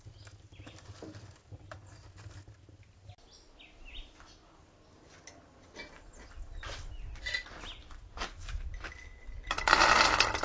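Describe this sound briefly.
A small fire crackles faintly with scattered ticks.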